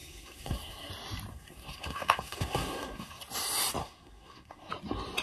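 People biting into and chewing an Arby's Meat Mountain sandwich: faint, irregular wet mouth sounds and small clicks, with a short hiss a little past the middle.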